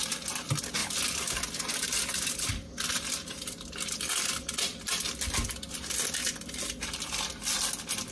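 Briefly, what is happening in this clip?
Kitchen handling noises: scattered knocks and clicks with stretches of crinkling, over a steady faint hum.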